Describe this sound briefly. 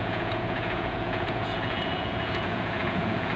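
Steady, loud machinery drone with a low hum underneath, running without change.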